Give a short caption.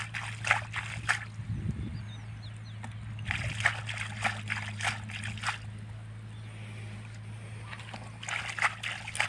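Hands sloshing and splashing in shallow muddy water in short bouts, as a man gropes in the mud for fish by hand. A steady low hum runs underneath.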